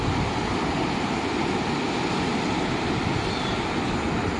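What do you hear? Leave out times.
Sea surf washing in over a shallow, flat beach: a steady rush of waves.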